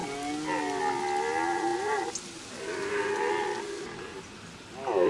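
Red deer stag roaring, a rutting call: three drawn-out calls, each one to two seconds long. The last, about four and a half seconds in, dips sharply in pitch and rises again.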